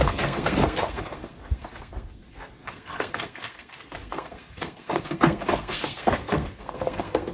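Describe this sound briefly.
Kittens playing in a fabric playpen: soft thumps, scuffling and claws scratching the blanket and mesh walls as they pounce, wrestle and climb. It comes in spells with a couple of short lulls.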